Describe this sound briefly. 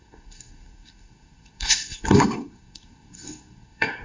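Irregular rustling, crinkling and clicking of plastic packets and small plastic containers of glitter and sprinkles being opened and emptied over slime.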